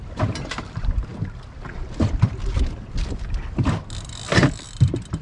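Wind and choppy water on a small aluminium boat, with irregular knocks and thumps against the hull, the loudest a little past the middle. Underneath, a spinning reel is being cranked against a fish that keeps taking line.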